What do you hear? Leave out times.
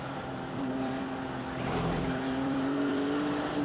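Tuned Porsche racing car's engine heard from inside the cabin at speed on a race track. Its pitch climbs and falls over and over through acceleration, gear changes and braking into corners.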